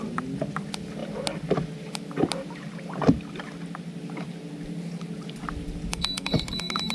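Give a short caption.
Minn Kota i-Pilot electric trolling motor running with a low hum.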